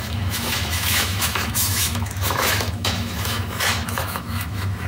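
Paper inner sleeve and cardboard record jacket rustling and scraping in irregular strokes as a vinyl LP in its sleeve is forced into the jacket, a tight fit, over a low steady hum.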